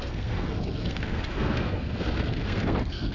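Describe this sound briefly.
Mountain bike descending a dry dirt trail at speed: wind buffeting the camera microphone over the rush of knobbly tyres on dirt, with frequent rattling knocks from the bike over roots and bumps.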